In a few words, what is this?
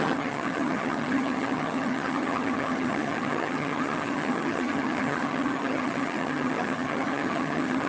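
river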